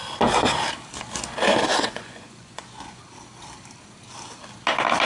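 Loose steel ball bearings being prodded out of a vintage Atom 440 bicycle pedal body with a small screwdriver: short bursts of metallic clicking and scraping, a few times, with the loudest, densest clatter near the end.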